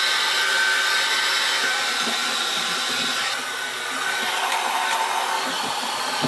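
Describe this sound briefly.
Handheld hair dryer blowing steadily.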